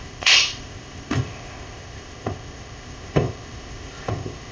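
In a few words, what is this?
slow cooker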